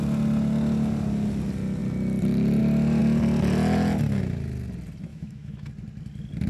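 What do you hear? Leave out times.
Can-Am Renegade ATV on Tatou 4S rubber track kits, its engine revving up and down as it churns through mud and water.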